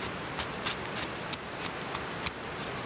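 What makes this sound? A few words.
knife carving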